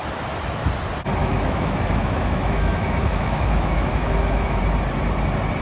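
Wind buffeting the phone's microphone outdoors, an irregular low rumble over a steady background hiss. It gets louder after an abrupt cut about half a second in.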